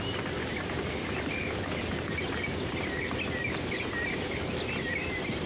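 Outdoor field ambience of small birds chirping: many short high chirps, one after another, over a steady hiss.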